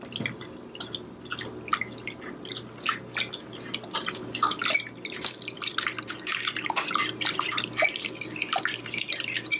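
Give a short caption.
Metal whisk beating tempura batter in a glass bowl.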